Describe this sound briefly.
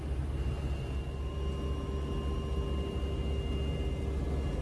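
Cabin noise of a PZL W-3 Sokół helicopter in flight: its twin turboshaft engines, rotor and transmission give a loud, steady drone with a steady high whine on top.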